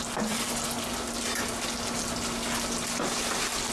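Thick tomato sauce simmering and bubbling in a stainless steel pan as a spatula stirs it, with two short knocks, about half a second in and near the end, and a steady low hum underneath.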